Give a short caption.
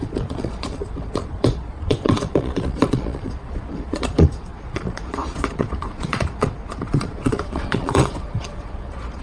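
Irregular plastic clicks and taps as the back housing of a LAUNCH X431 Pro Mini scan tool is pressed and snapped into place by hand.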